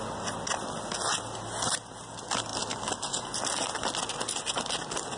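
Irregular light crackles and crunches as gloved fingers press torch-warmed bitumen underlayment down onto the metal skylight flashing and the gritty shingle surface. The louder clicks come between about one and two seconds in.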